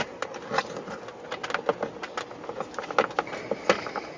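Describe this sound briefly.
Irregular sharp plastic clicks and creaks as a plastic trim pry tool and fingers work a dashboard trim panel's clips loose.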